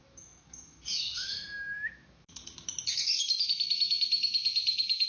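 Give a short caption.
Lovebird ngekek: a few short calls.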